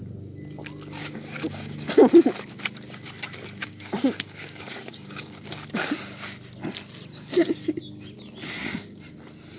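Two people gorging on watermelon: wet biting, slurping and chewing, with short muffled vocal noises every couple of seconds, the loudest about one and a half seconds in.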